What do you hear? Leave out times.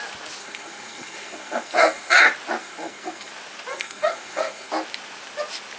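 A litter of young puppies squeaking and yelping in short calls as they play-wrestle.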